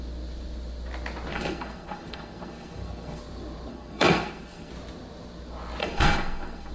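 Refrigerator being opened and shut, with a sharp knock a little past three and a half seconds in and a heavier thump about two seconds later.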